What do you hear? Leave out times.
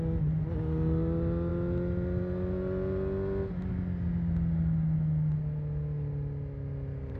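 Motorcycle engine under way, its pitch rising and falling with the throttle, with several quick drops in pitch as it shifts gear, over a steady low rush of wind.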